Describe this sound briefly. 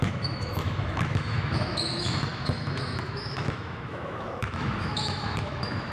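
Basketballs dribbled hard on a hardwood gym floor, many sharp bounces in quick succession, mixed with short high sneaker squeaks as players cut and change direction.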